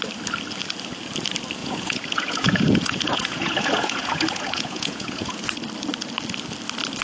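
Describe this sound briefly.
Water heard through an underwater camera: a muffled gurgling, sloshing wash with scattered sharp clicks throughout.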